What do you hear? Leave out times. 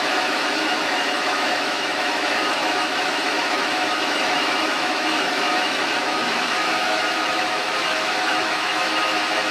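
Blanchard 18-36 vertical rotary surface grinder running under power, a steady machine hum and whine that holds even throughout.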